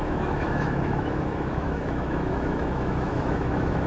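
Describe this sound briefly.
Motorbike engine running steadily while riding along a city street, with wind and road noise.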